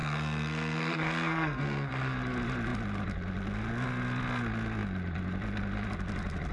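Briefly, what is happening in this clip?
Motocross dirt bike engine heard up close from on the bike, revving up and down as the rider works the throttle around the track.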